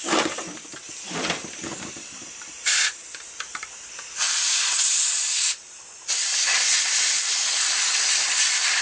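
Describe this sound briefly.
Compressed-air blow gun blasting dust out of a cordless vacuum's filters and dust bin.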